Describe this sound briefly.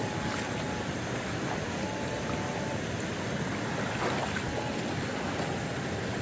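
Steady rushing and splashing of a shallow forest stream at close range, with a faint high tone that comes and goes several times.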